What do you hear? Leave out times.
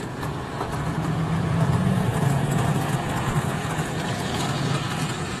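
N-scale model locomotive running on its track.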